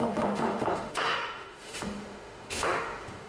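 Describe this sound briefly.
Kitchen knife chopping on a wooden cutting board: first a run of rapid chops dicing garlic.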